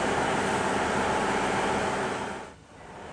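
KiHa 48 diesel railcar's engine running steadily while the car stands at the platform. The sound drops away sharply about two and a half seconds in, then goes on more quietly.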